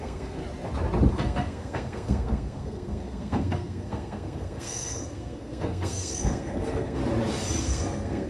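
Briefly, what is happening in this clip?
Kintetsu local train running, heard from inside the carriage: a steady rumble of wheels on rail under a humming tone.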